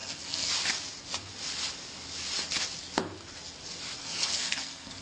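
Hands kneading a crumbly corn-and-cheese dough on a work surface: soft pushing and rustling strokes about once a second, with a few sharp taps.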